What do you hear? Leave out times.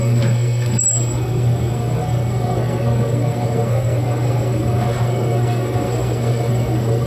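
Electric potter's wheel running with a steady low motor hum as wet clay is thrown into a cup.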